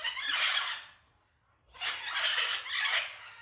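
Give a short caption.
Parrots squawking.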